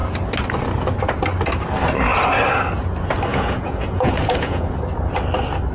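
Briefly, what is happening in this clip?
Scattered light clicks, taps and rustling of hands working among hoses and hose clamps in a truck's engine bay.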